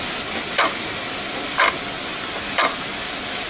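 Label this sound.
clock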